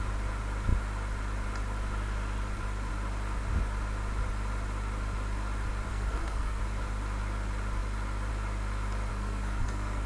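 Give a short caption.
Steady low hum with a few faint mouse clicks scattered through it.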